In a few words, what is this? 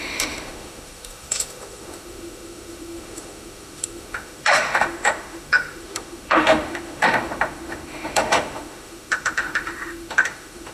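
hand tools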